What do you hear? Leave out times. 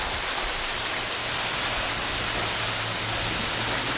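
Steady rush of breaking surf and boat wake spray, with the low drone of outboard engines running at speed underneath.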